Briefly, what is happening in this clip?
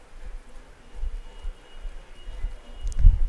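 A pause on a video call with no one speaking.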